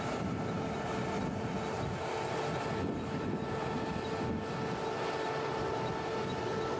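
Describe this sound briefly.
Heavy logging machinery running steadily: diesel engines under load with a steady high whine over the engine noise.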